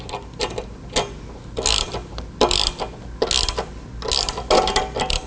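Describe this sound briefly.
Hand socket ratchet with a 13 mm socket clicking as it is swung back and forth on a bolt, in runs of quick clicks broken by a few pauses. The hinge bolts are being snugged down, not yet tightened all the way.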